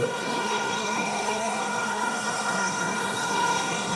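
Car horn held down in one long steady blast, starting about half a second in and sounding for over three seconds.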